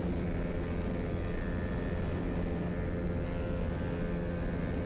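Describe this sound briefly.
Bajaj Pulsar RS200's single-cylinder engine held at high revs at full speed, about 145 km/h, with heavy wind rush. The engine note creeps up slowly, holds steady.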